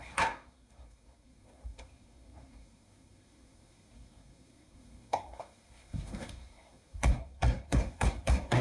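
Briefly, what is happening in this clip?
Small pins being driven into the wooden deck and keel of a model ship kit: scattered single sharp knocks.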